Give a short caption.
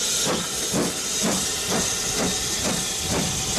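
BR Standard Class 4MT steam locomotive no. 76017 pulling away with a train.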